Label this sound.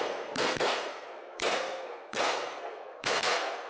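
gunfire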